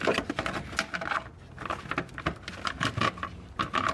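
Battery tray being fitted back into place in a car's engine bay: an irregular run of light knocks, clicks and clatters.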